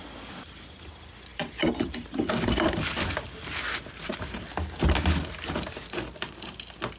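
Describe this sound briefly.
Metal hand tools clinking and knocking against an old chainsaw engine on a metal workbench as a spanner and socket are fitted to the flywheel nut. The sounds come as scattered irregular clicks and clatters.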